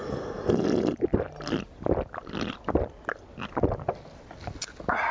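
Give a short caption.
A person drinking from a can in gulps.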